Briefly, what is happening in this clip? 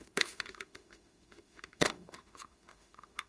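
Sharp clicks and taps of plastic containers being handled.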